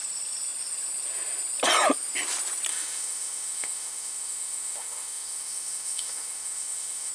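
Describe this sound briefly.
Insects chirring steadily at a high pitch throughout.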